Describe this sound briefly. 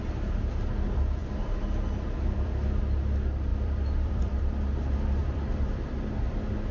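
Inside a diesel multiple unit train running at speed: a steady heavy rumble of engine and wheels on the track, with faint steady whining tones above it.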